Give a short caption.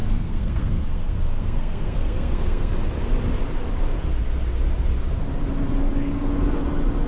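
Bus engine and road noise from inside the cabin.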